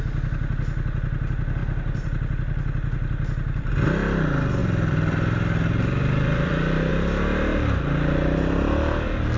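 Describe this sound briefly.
Ducati XDiavel's 1262 cc V-twin running steadily at low revs.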